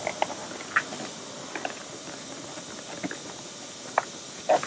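Leather upholstery cover being handled, pulled and smoothed over a plastic console lid frame: scattered light rubs, creaks and clicks, with one louder brief rub near the end.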